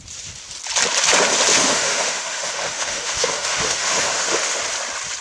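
Two dogs leaping into shallow river water and splashing through it. The splashing starts suddenly about a second in, is loudest just after, and fades toward the end.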